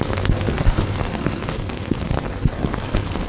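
Old-film crackle under an intro logo: a steady hiss with scattered, irregular pops and clicks.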